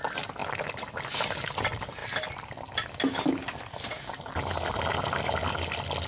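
Fish and tomato curry simmering in a metal pot, the liquid bubbling, with two sharp clicks about three seconds in.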